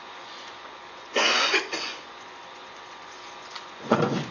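A woman coughing into her elbow: two short coughs, one about one and a half seconds in and another near the end.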